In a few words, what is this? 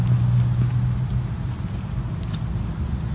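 insects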